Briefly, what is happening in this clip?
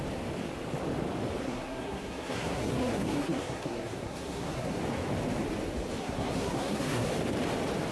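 Loud ocean surf.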